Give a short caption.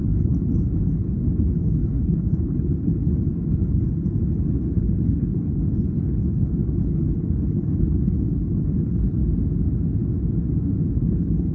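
Boeing 737-800's CFM56-7B jet engines spooling up to takeoff thrust for the takeoff roll, heard from inside the cabin.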